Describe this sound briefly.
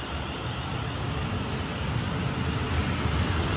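Siemens Desiro Class 450 electric multiple unit approaching as it arrives at the station, its rumble of wheels on rail growing steadily louder.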